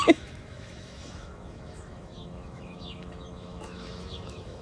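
Two short pitched calls right at the start, followed by faint, scattered chirps of small birds over a low background murmur.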